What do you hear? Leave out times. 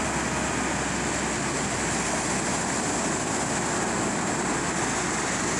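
Surf breaking and washing up a sandy beach: a steady rushing noise.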